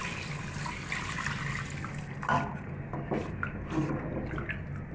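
Water pouring from a jug into a metal pot of chicken masala for about two seconds, then a sharp knock about halfway through and a few lighter clicks.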